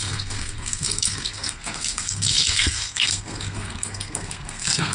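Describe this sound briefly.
A thin trickle of water from a bath tap spattering into the tub, with quick, irregular splashes and ticks as a cat's tongue laps at the stream.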